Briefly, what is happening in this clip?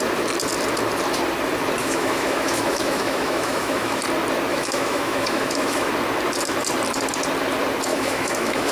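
Close-miked eating sounds: many small wet clicks and smacks from chewing rice and from fingers mixing rice on a steel plate. They sit over a steady low hum.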